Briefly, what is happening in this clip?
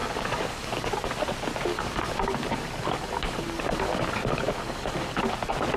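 Hooves of two horses walking over rocky, stony ground: an uneven clatter of clopping steps that grows denser and a little louder as they come closer.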